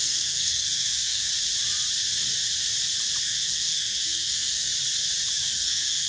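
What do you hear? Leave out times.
Dense chorus of insects, a steady high buzz in several layers.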